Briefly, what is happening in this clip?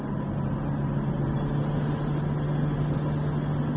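A car's engine and tyre noise heard from inside the cabin while driving on a paved road: a steady hum whose engine tone drifts slowly up and down in pitch.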